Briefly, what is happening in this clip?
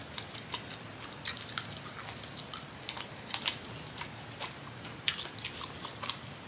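Close-miked chewing of a mouthful of breakfast food: wet mouth clicks and smacks coming irregularly, a few louder than the rest.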